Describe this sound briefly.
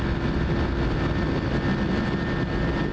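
Motorcycle engine running at a steady cruising speed with an unchanging pitch, under heavy wind rush on the microphone.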